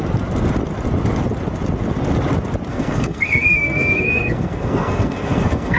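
Steady rumble of wind buffeting the microphone and the running of the vehicle filming from alongside at speed. About three and a half seconds in, one high, steady whistle lasts about a second, and a short higher-pitched call follows near the end.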